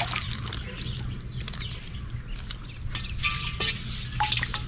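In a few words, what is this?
cow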